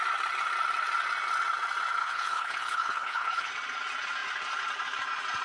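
Tinny, steady diesel engine sound of a Class 37 played through the small speaker of an N gauge model's LokSound V4 DCC sound decoder, with a rattle. It gets slightly quieter about three and a half seconds in.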